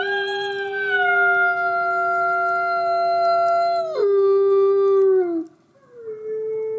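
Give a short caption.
Gray wolves howling together.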